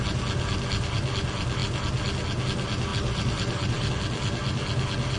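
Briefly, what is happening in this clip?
Wobbling ceiling fan running steadily, with a fast, even rattle over a low hum: noise from the fan being out of balance.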